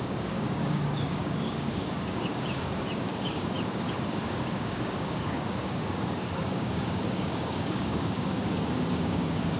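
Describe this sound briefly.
Steady outdoor rushing noise.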